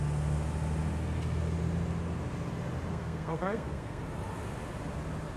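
City street traffic noise with a steady low engine hum, which drops away about three and a half seconds in.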